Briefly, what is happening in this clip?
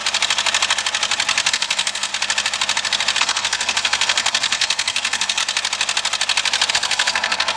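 Mauldin 1500 asphalt paver running and driving, its engine and machinery making a loud, fast, steady clatter.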